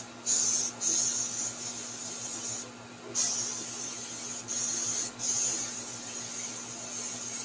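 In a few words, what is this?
airbrush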